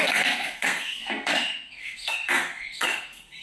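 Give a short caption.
Table-tennis ball struck by paddles and bouncing on the table: many quick, light, sharp knocks coming in irregular succession.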